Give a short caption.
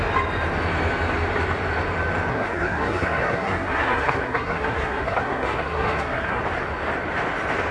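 Freight train cars rolling past: a steady rumble and rattle of steel wheels on the rails.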